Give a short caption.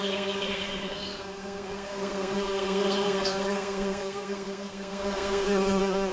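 Bees buzzing in a steady, continuous drone.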